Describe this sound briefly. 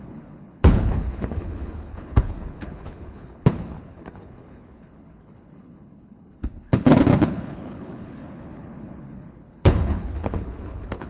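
Professional display fireworks firing: six loud reports at uneven intervals, each trailing off in a rumbling echo.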